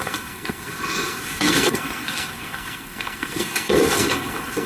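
Wooden spoon knocking against a non-stick cooking pot while scooping out cooked biryani rice: two sharp knocks about two seconds apart.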